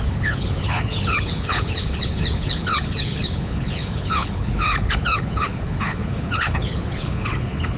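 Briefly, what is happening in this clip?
Jungle babblers chattering: rapid runs of short, harsh, squeaky calls that come in bursts with brief lulls between them.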